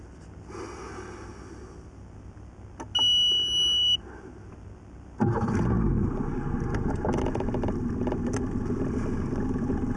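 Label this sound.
boat engine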